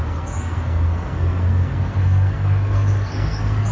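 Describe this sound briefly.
Distant low rumble of an Airbus A340-500's four Rolls-Royce Trent 500 engines as the jet flies over, swelling and easing in level. Small birds chirp over it in short falling chirps.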